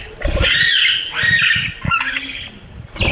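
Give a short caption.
Caged parakeets chattering: two stretches of repeated arching chirps and squawks.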